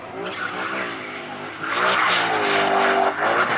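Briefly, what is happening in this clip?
Drift car sliding sideways on full lock, its engine revving up and down while the rear tyres squeal and hiss.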